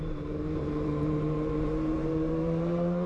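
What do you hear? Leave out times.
Kawasaki ZX6R 636's inline-four engine through an aftermarket Austin Racing GP1R exhaust while riding, its note rising and falling with the throttle.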